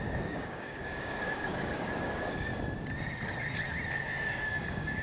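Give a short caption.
Sodi RTX electric go-kart's drive whining at a steady high pitch over the rumble and rattle of the kart rolling on the track.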